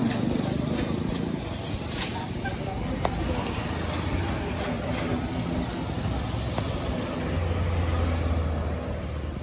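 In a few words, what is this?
vehicle engine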